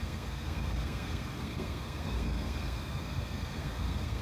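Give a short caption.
Passenger train running, heard from inside the carriage.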